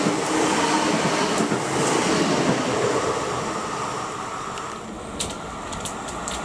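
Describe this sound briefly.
Deutsche Bahn ICE high-speed electric train running past close by on the platform track, with steady wheel-on-rail rumble and clatter.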